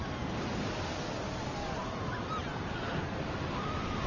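Waves breaking and washing over a beach crowded with seal pups: a steady rush of surf, with faint wavering calls of the pups above it.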